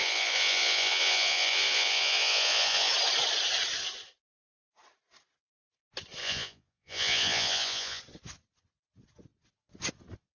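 Corded electric drill boring into an old grapevine trunk, cutting the hole for a drill graft. It runs steadily with a high whine for about five seconds and stops, then gives two short bursts a couple of seconds later.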